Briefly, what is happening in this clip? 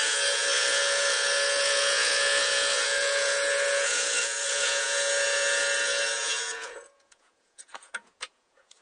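Electric scroll saw running and cutting through a strip of wood.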